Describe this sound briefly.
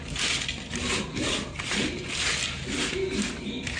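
A hand pushing and turning broccoli florets around a metal sheet pan: an irregular run of short scrapes and rustles as the florets slide over the pan.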